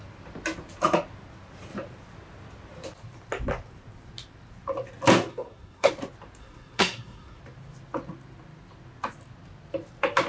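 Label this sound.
cordless drill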